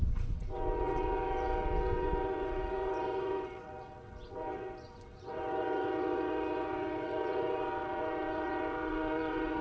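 Train air horn sounding a chord of several notes: one long blast, a short one, then another long one, the end of the long-long-short-long grade-crossing signal as the train approaches a road crossing. A low rumble comes before the first blast.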